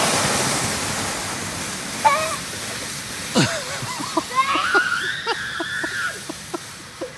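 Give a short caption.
A rushing hiss.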